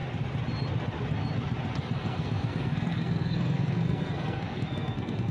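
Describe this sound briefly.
Motorcycle and car engines running in dense, slow-moving city traffic, a steady loud drone with no single event standing out.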